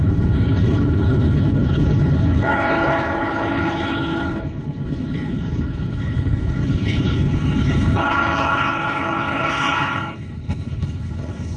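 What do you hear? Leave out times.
Freight train's diesel locomotive air horn sounding a long, long, short, long sequence as the train approaches.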